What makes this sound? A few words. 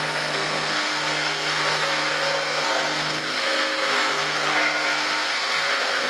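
jigsaw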